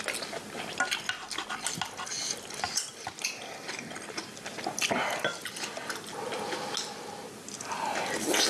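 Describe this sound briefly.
Chopsticks and spoons clicking and clinking against ceramic bowls and plates during a meal, many small irregular taps, with wet sounds of stew being spooned from the bowl.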